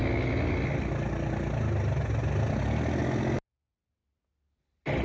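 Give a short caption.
Truck engine running.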